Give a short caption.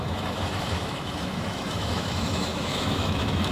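Motor grader scraping ice off the road with its steel blade.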